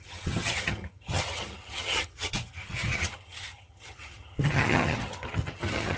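Irregular knocks, thuds and scuffing of someone moving about and handling things on OSB loft boards. The sounds come in scattered bursts, busier in the second half.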